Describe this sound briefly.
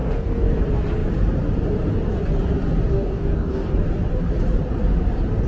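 Long, deep metro escalator running: a steady low mechanical rumble with a steady hum from its machinery.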